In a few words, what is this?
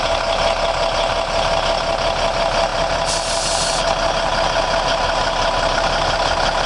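truck engine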